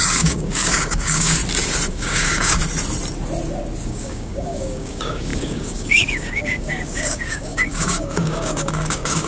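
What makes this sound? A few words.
metal rod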